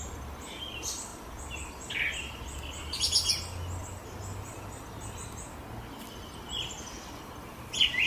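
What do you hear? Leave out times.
Small songbirds chirping and calling.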